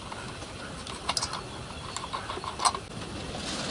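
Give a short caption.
Small metallic clicks and taps as brass pipe unions on a miniature steam locomotive are undone and the brass injector is worked free by hand, irregular.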